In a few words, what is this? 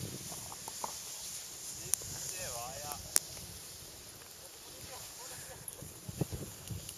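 voices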